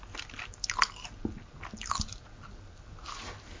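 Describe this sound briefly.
Close-miked biting and chewing of chocolate brownie: an irregular run of soft, moist mouth clicks and smacks.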